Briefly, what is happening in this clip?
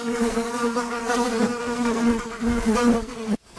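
A fly buzzing in flight.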